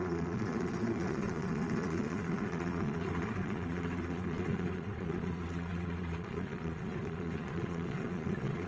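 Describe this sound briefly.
Kubota rice combine harvester running while it cuts rice, a steady mechanical drone that grows gradually louder as the machine comes closer.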